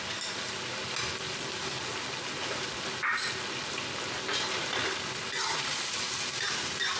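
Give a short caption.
Chili sambal with anchovies sizzling as it fries in a pan, while a metal spatula stirs it, scraping and knocking against the pan.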